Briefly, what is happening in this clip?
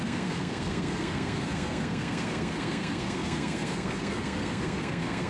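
Freight train's covered hopper cars rolling past on the rails: a steady, continuous rumble of steel wheels on track.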